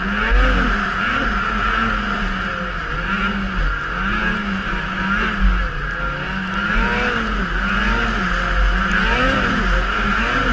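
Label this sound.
snowmobile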